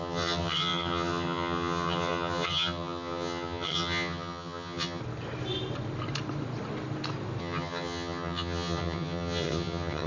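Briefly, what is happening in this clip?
A metal spoon clinking and scraping against plates and a glass bowl during a meal, in scattered sharp clinks over a steady background noise.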